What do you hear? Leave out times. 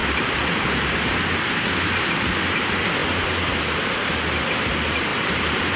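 A cascade of river rapids: white water rushing over rocks, a steady, even rush of water at constant strength.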